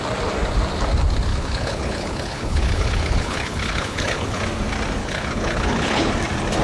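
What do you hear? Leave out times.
Rear cars of a freight train rolling away over the rails: a steady rumble of steel wheels on track.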